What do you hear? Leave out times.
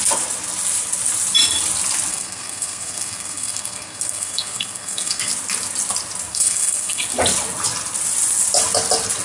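Strips of luncheon meat sizzling in hot oil in a nonstick wok, with scrapes and a few knocks of a spatula as they are stirred.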